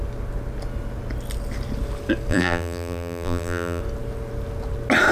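Two short, loud sounds from a man's throat, about two and a half seconds apart, as gas comes back up after chugging a bottle of Coca-Cola. A faint steady hum runs underneath.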